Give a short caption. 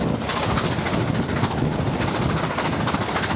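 BR Standard Class 7 'Britannia' Pacific steam locomotive, a two-cylinder engine, hauling nine coaches, its exhaust beating in a rapid, continuous chatter, heard from an open coach window along with the train's running noise on the rails and the rush of air.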